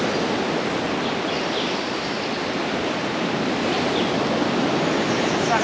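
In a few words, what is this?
surf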